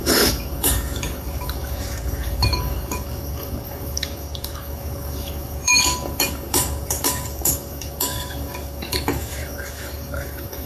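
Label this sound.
cutlery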